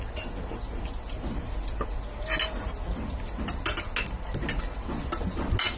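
Spoon and fork clinking against ceramic plates while eating: a few scattered sharp clinks, the loudest near the end.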